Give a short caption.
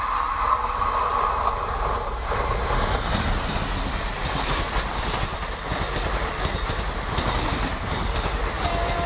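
Express passenger train hauled by a WAP-4 electric locomotive passing at speed close by: continuous rumble and clatter of coach wheels on the rails.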